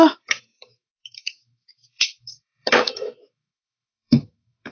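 The end of a sung "ta-da!", then a few scattered light clicks and taps as craft supplies are handled and set down on a desk.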